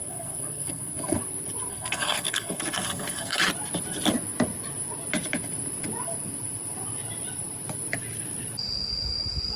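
Thin plastic water bottles crinkling and clicking as they are handled and pulled apart, a run of sharp clicks in the middle, the loudest a few seconds in. Behind them is a steady high insect drone that shifts to a lower pitch near the end.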